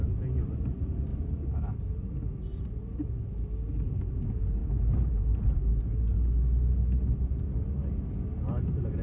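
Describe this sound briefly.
A car's engine and tyre rumble heard from inside the cabin while driving on a wet road, a steady low drone with a wavering hum over it.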